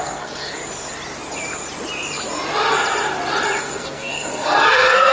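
Pig-barn ambience: small birds chirping in short, high notes repeated every second or so, with quick falling chirps between them. A louder, drawn-out squeal from a pig rises near the end.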